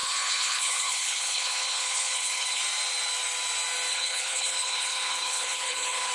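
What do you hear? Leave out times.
Compact electric trim router with a bearing-guided bit switched on and running at a steady high whine while trimming the overhanging Formica laminate flush with the table edge.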